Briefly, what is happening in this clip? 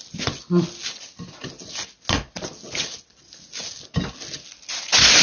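Thin plastic bag crinkling as it is handled and wrapped around a ball of dough.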